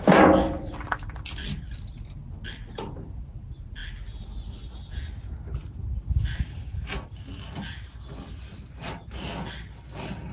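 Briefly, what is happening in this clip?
Window screen mesh and frame handled on a pickup's tailgate.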